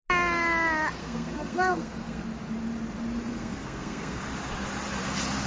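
A train horn sounds one steady note for about a second and drops in pitch as it cuts off. A short higher call follows, then the low steady hum of the train's engine.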